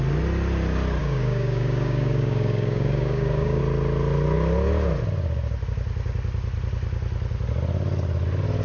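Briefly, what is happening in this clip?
Polaris RZR side-by-side engine revving up and down again and again under load as it crawls up a steep rock slab.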